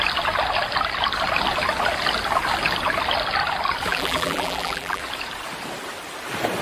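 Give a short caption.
Ocean surf: a steady rush of washing water with no distinct strokes.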